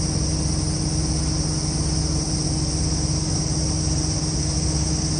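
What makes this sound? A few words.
diesel railcar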